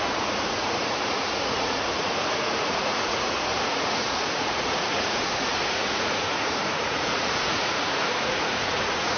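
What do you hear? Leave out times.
Waterfall rushing: a steady, unbroken sound of falling water.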